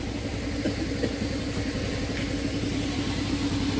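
A motor or engine running steadily at an even speed, giving a constant hum with a rapid low throb.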